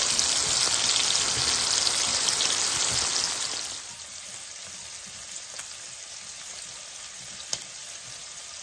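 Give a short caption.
Cod fillets frying in salted butter in a pan over medium heat.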